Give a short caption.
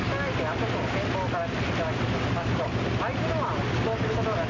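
A sightseeing cruise boat's engine running with a steady low drone, under wind noise on the microphone.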